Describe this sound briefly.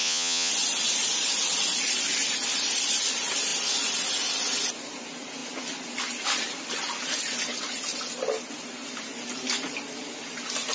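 Tap water running and splashing as cut water spinach is washed by hand in several rinses.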